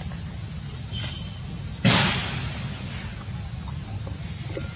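Outdoor forest ambience: a steady high-pitched insect drone with a few faint chirps over a low rumble, broken about two seconds in by a sudden, brief rush of noise that is the loudest sound.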